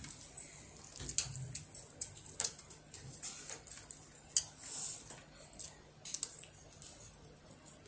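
Chopsticks tapping and scraping on a plate as a child picks up and eats rice: scattered light clicks, with a sharper tap about four seconds in, over a faint steady hum.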